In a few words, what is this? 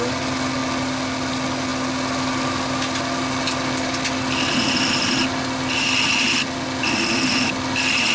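lathe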